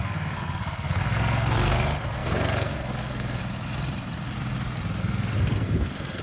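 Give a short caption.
Small gasoline engines of a dual-engine ice-chest go-kart running as the kart drives, their pitch rising and falling with the throttle.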